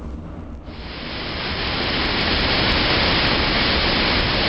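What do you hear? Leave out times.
Trümmelbach Falls, a waterfall crashing into a rock pool inside the gorge.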